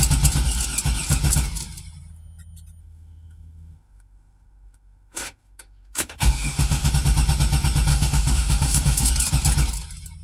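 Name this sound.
car starter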